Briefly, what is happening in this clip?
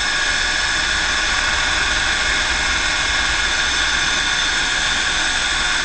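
Helicopter in flight heard from on board: a steady rotor and turbine drone with a constant high whine above it.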